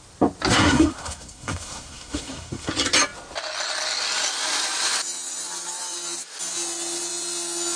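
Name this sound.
welding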